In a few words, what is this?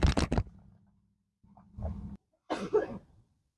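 human throat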